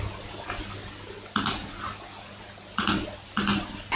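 A few sharp clicks at a computer, mostly in quick pairs like double-clicks: one pair about one and a half seconds in, then two more pairs near the end, quiet in between.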